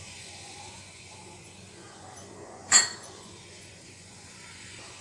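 A steel spoon clinks once sharply against a cooking pan about three seconds in, as ajwain seeds are tipped into the water, with a couple of faint ticks around it. A faint steady hiss runs underneath.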